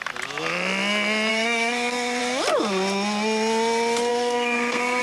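A small engine revving up, rising in pitch and then holding a steady note, with one quick blip up and back down in pitch about two and a half seconds in.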